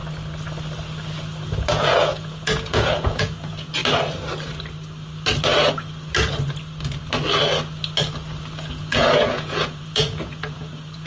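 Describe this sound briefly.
Metal spoon stirring soup in an aluminium cooking pot: a string of sharp clinks and knocks of spoon on pot and lid, over a steady low hum.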